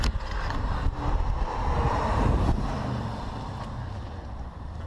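A car's engine and exhaust heard from a distance, slowly fading, with wind buffeting the microphone.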